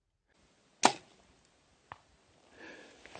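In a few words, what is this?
crack and rustling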